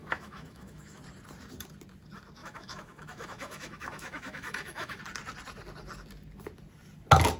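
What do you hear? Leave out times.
Nozzle of a liquid glue squeeze bottle dragged over card stock while drawing lines of glue: a faint scratchy rustle with small clicks.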